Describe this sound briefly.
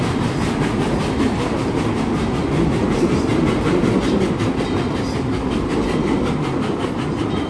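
Tweetsie Railroad No. 12, a 4-6-0 steam locomotive, pulling away.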